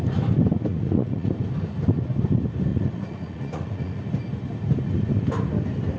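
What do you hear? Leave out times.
Running noise of a passenger express train heard from its own coach: a continuous rumble of wheels on the rails, with scattered sharp clicks from rail joints.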